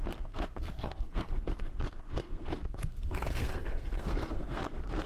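Close-miked crunching of a block of ice coated in passion fruit pulp, chewed in rapid crunches about five a second. A denser, longer crunch of a fresh bite comes a little past three seconds in.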